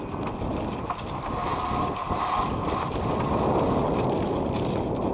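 Jib sheet squealing under load on a cockpit winch for a couple of seconds as the jib is hauled in during a tack on a small sailing yacht, over a steady hiss of wind and water.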